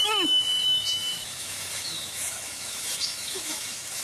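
A woman's short vocal cry, falling in pitch, near the start, over a steady high beep-like tone that lasts about a second and a half. After that only a low hiss.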